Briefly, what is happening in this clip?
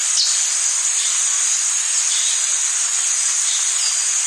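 Nature ambience: a steady high chirring of insects.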